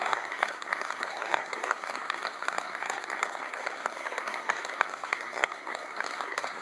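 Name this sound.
applause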